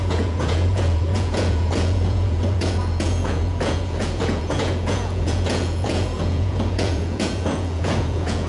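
VIA Rail passenger cars rolling past at low speed as the train arrives, their wheels knocking over rail joints in an irregular series of clunks, over a steady low drone.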